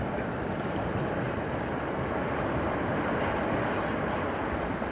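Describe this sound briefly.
Sea waves washing in over shoreline boulders: a steady rush of surf that swells and eases.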